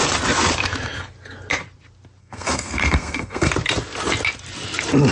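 Packaging being handled: wrapping crinkling and rustling with scattered light clicks and taps, broken by a short near-silent pause about a second in.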